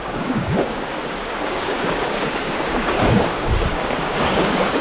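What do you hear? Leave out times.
River rapids rushing steadily around a kayak, with occasional low thumps of wind buffeting the microphone.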